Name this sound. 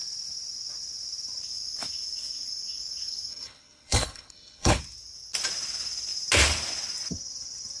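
wood chopping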